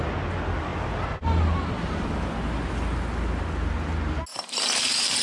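Low, steady city street traffic rumble. About four and a half seconds in it cuts off, and a heap of metal bottle caps clatters out onto paper for about a second and a half.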